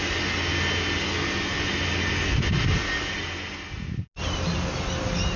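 Steady mechanical drone with a faint high whine, with a couple of knocks about two and a half seconds in. It fades out about four seconds in, and after a brief dropout a quieter outdoor background with short chirps takes over.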